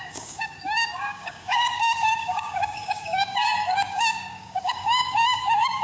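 Rapid, continuous run of short, high squeaking calls, several a second, each rising and falling in pitch, used as rabbit sounds.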